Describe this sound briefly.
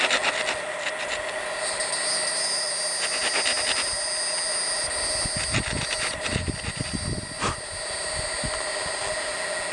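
Small saw blade of a Swiss Army knife sawing a V-notch into a willow fire-board: a long run of short, quick back-and-forth strokes. The notch is cut to the burn hole to collect the dust for a bow-drill ember.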